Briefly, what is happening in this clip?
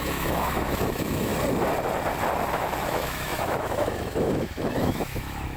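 A vehicle running steadily on the move: a low rumble under a dense rushing noise that rises and falls.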